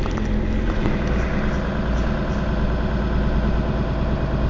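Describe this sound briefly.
Mercedes-Benz Citaro Facelift city bus running, its engine note steady with slow shifts in pitch as its speed changes.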